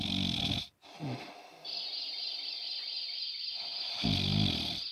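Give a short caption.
Steady snoring.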